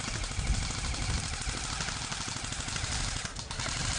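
Airsoft guns firing in rapid strings, a dense fast clatter of shots that runs without a break.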